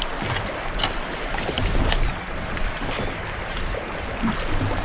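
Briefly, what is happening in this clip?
Water lapping against the hull of a drifting jet ski, with small clicks and creaks from a fishing reel being wound in.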